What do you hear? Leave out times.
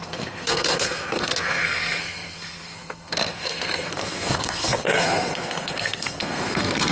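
Rustling and scraping handling noise with scattered sharp clicks, made by a person shifting about in a car seat while the camera is jostled.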